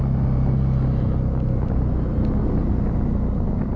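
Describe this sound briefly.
Suzuki V-Strom 650's V-twin engine running at a steady cruising speed on the move, its note holding level, with rushing wind over it.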